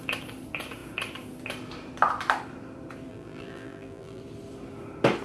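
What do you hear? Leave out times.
Fenty setting spray pump bottle spritzing mist onto a face.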